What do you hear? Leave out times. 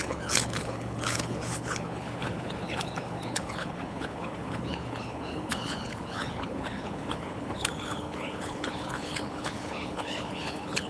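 Close-miked eating sounds.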